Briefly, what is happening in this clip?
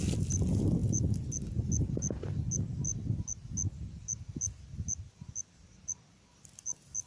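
An insect chirping.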